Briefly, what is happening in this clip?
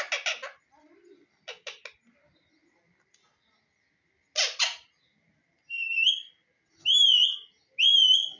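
Indian ringneck parakeet calling: a few short, harsh raspy bursts.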